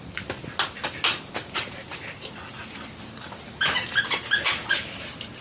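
Two huskies play-fighting, making short whines and whimpers in scattered bursts, the busiest about three and a half to four and a half seconds in.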